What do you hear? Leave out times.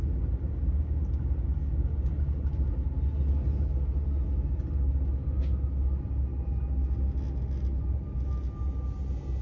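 Steady low rumble of an Öresundståg electric train running at speed, heard from inside the carriage.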